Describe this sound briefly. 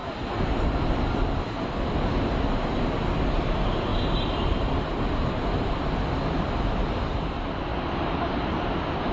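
Pune Metro train running at an elevated station platform: a steady rail rumble.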